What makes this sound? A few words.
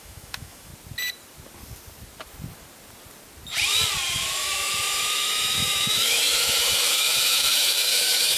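drone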